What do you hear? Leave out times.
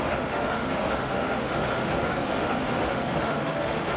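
ChME3T shunting diesel locomotive moving slowly past close by, its six-cylinder diesel engine running steadily over the sound of the train on the rails.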